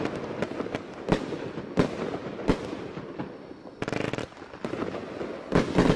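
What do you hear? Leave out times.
#WATT Imaginator 19-shot, 25 mm firework cake firing.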